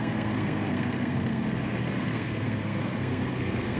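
An ATV engine running steadily while the ATV is ridden along.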